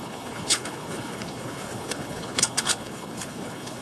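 A few light clicks of small plastic drone parts being handled as a gear is fitted back into a motor arm: one a little under a second in, then three close together near three seconds, over faint room hiss.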